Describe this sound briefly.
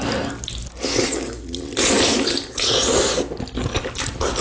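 Close-miked eating: soft chewing of bread with faint mouth clicks.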